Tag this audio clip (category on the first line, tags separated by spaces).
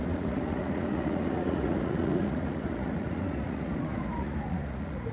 Soundscapes > Urban
streetcar tram transport